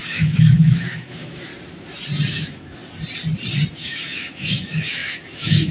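Whiteboard eraser being wiped back and forth across a whiteboard, making a faint series of short rubbing strokes, about two a second.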